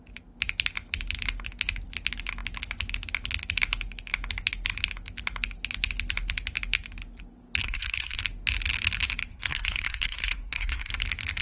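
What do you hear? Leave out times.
Typing on a Space65 R3 gasket-mount 65% custom mechanical keyboard fitted with stock, unlubed Red Jacket switches: a fast, continuous run of crisp keystroke clacks with a few brief pauses.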